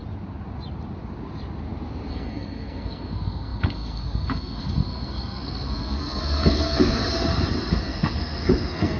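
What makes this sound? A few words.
tram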